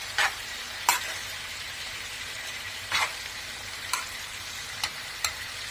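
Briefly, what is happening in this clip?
Chicken sizzling as it fries in a sac pan: a steady hiss broken by scattered sharp clicks and knocks as it is stirred.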